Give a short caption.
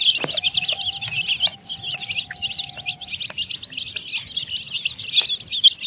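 A flock of baby chicks peeping continuously: a dense chorus of rapid, high-pitched cheeps.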